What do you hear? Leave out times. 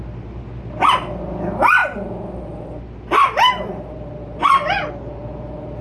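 Chihuahuas alarm-barking at a squirrel outside.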